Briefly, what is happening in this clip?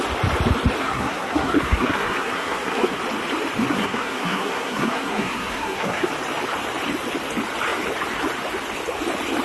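Floodwater flowing fast in ripples over a road and through flooded fields, a steady rushing of water.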